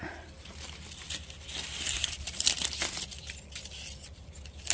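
Persimmon leaves and twigs rustling as a hand reaches into the tree and pulls ripe fruit off the branches, with a few sharp snaps, the loudest near the end.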